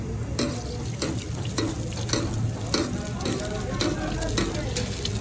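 Oil sizzling under a lachha paratha frying on a hot flat iron griddle, with a metal ladle and tongs clicking and scraping against the griddle a few times each second over a steady low hum.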